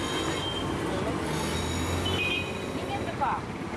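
Busy street noise: steady traffic with snatches of voices. A heavier vehicle's low rumble and hiss swells in the middle and fades.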